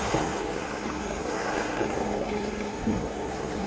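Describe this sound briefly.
Emergency helicopter flying overhead: a steady drone of rotor and turbine with several held tones.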